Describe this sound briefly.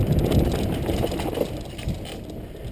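Mountain bike being ridden over a dirt and leaf-litter trail.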